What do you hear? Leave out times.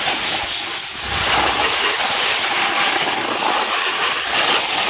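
Wind buffeting the microphone while riding downhill, over the steady hiss and scrape of snowboards sliding on snow.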